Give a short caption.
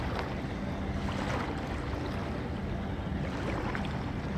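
Small waves lapping and splashing at the water's edge in an irregular rhythm, over a steady wash of wind and water, with a faint steady low hum beneath.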